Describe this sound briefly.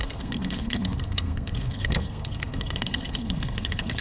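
Wooden spoon stirring a dry potassium nitrate and sugar mixture in a stainless steel pot, with repeated gritty scraping and light clicks against the metal over a steady low rumble.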